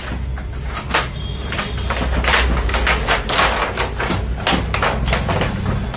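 Thin plastic reflector sheet of an LED TV backlight crinkling and crackling as it is lifted and pulled out of the metal back tray. It comes as a quick run of sharp crackles, loudest in the middle.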